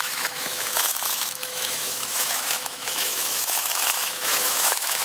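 Footsteps crunching through dry leaf litter and twigs on a woodland floor, an uneven crackling and crumpling with a sharp snap here and there.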